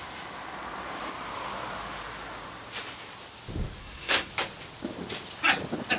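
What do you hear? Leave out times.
Rain falling, with thunder, fading in from silence.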